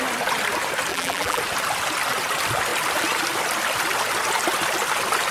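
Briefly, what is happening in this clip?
Mountain stream running over rocks: a steady, even rush of water that holds constant.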